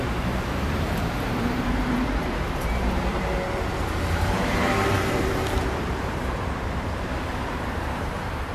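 City street traffic noise, a steady rush of passing vehicles, loudest about halfway through and growing quieter over the last few seconds.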